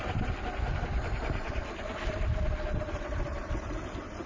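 Electric drive and main rotor of a Roban 800-size Airwolf scale RC helicopter turning on the ground: a steady motor whine that sags slightly in pitch over the first couple of seconds, then holds, with a gusty low rumble of wind on the microphone.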